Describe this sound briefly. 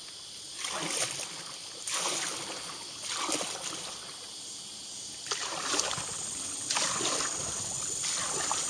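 Wooden canoe paddle strokes in creek water.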